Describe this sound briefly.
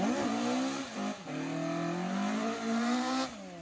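Rally car engines revving hard as cars pass one after another on gravel, among them a Ford Falcon and a Peugeot pickup.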